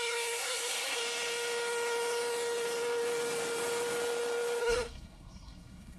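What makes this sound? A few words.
steam whistle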